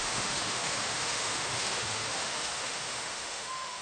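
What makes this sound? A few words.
stream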